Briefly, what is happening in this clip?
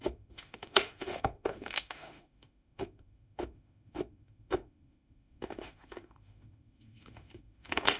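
Thick wood-glue clay slime being squeezed, folded and pressed by hand, giving irregular soft crackles and squelching pops. The crackling comes in bunches.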